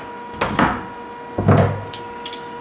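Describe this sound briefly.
Welded steel mount being handled on a workbench.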